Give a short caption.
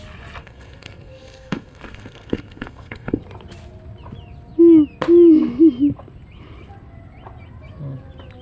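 A chicken clucking.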